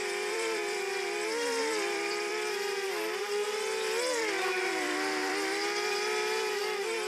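Racing quadcopter's electric motors and propellers whining in flight, the pitch rising and falling as the throttle changes, with a brief louder surge about four seconds in.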